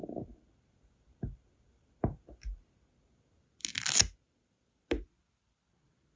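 Brass wax-seal stamp with a wooden handle pressed into sealing wax on a ceramic plate: a short muffled rub at the start and a few light knocks. About three and a half seconds in there is a brief crackling peel as the stamp is pulled off the set wax, then one more knock.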